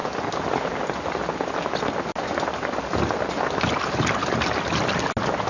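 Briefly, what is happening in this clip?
Heavy rain falling steadily, with a few sharp knocks in between.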